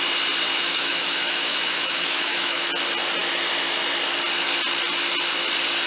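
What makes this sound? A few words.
pressure washer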